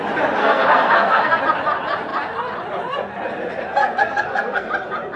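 Comedy club audience laughing at a punchline. The crowd laughter swells in the first second, then slowly dies down, with a few individual chuckles standing out near the end.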